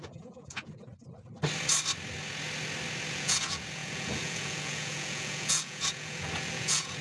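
Table saw switched on about a second in and running steadily with a low hum, with several short sharp peaks over it as a white-painted wooden frame is fed across the blade. Before it starts, only light knocks of wood being handled.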